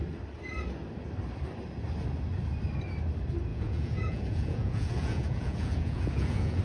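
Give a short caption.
Freight train cars (tank cars, coil-steel cars and gondolas) rolling past close by: a steady low rumble and clatter of steel wheels on the rails, with brief high squeals dotted throughout.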